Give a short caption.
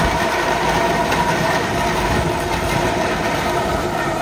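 Steam traction engine running along the road on steel-rimmed wheels, its engine and gearing rumbling steadily and growing louder as it draws near.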